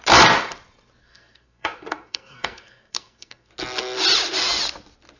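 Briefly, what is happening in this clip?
Cordless drill driving wood screws into a wooden board in short trigger bursts.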